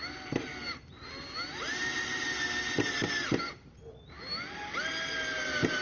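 Cordless drill driving an exterior deck screw into a wooden board without a pilot hole. The motor whines in three runs, a short one and then two long ones, rising in pitch as it spins up each time.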